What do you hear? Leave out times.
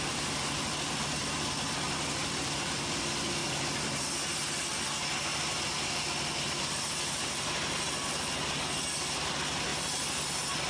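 Sawmill band saw running steadily under power while a teak log is set on its carriage.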